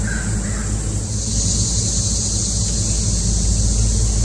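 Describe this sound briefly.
Crows cawing in runs of short repeated calls.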